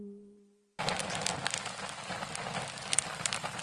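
A low ringing tone fades away to silence in the first second. Then, about a second in, the faint hiss and crackle of a burning wood fire starts suddenly, with irregular sharp pops.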